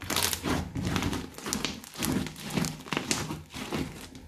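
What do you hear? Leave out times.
Crunchy slime with small beads in it, kneaded and squeezed by hand, giving a dense crackling with fine pops.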